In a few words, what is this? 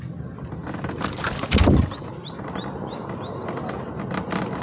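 bird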